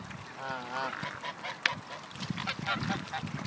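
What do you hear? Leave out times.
A dense flock of mute swans and mallards calling.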